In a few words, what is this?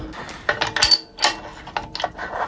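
metal parts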